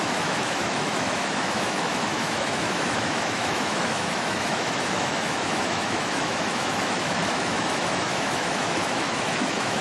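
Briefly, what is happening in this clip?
Shallow stream rushing over rocks and stones, a steady full rush of water.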